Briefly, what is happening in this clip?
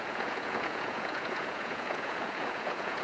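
Steady rain falling: an even hiss with scattered louder drips ticking through it.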